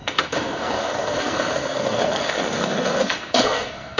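Skateboard wheels rolling on pavement, a steady rumble that builds slightly, with two sharp clacks of the board about a third of a second in and two louder clacks a little after three seconds in, when the rolling stops.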